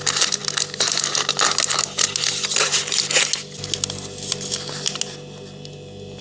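Crinkling and rustling of packaging as a Cadbury Dairy Milk bar in its plastic wrapper is pulled out and handled. The crackling is dense for about four seconds, then thins to a few scattered crackles.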